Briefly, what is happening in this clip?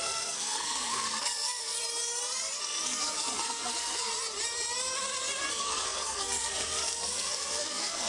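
Several radio-controlled model racing cars running laps, their high-pitched motors overlapping and constantly rising and falling in pitch as they accelerate and brake.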